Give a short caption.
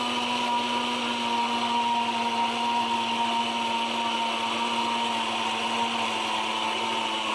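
Orpat 1600-watt steel-bush blender running steadily at full speed while grinding dry rice into powder: a loud motor whine with a gritty hiss.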